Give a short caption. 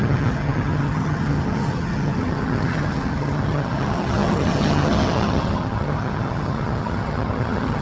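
Steady city traffic noise from a busy multi-lane road.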